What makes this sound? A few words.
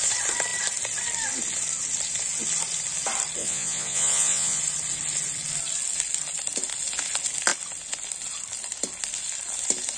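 frying onions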